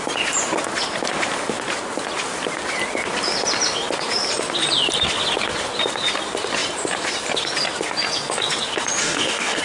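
Footsteps on brick paving at a steady walking pace, about two steps a second, with birds chirping in the background.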